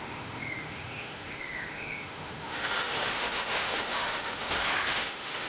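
A few faint bird chirps in the background, then, about two and a half seconds in, a paper towel rustling and rubbing over a laminated wood rifle stock as excess two-component glue is wiped away around a freshly screwed-in sling swivel stud.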